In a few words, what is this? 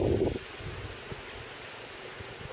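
ambience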